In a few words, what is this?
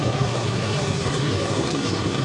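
freight train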